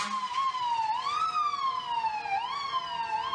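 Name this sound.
fire truck siren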